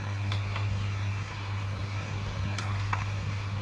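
Metal spoon clinking against a glass soup bowl while eating: two ringing clinks about half a second in and two more around three seconds in, over a steady low hum and hiss.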